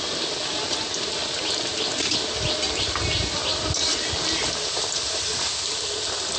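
Kotkoti dough sticks deep-frying in hot oil in an iron karahi: a steady sizzle with scattered crackles and a few sharper pops. Near the end a slotted spoon stirs them in the oil.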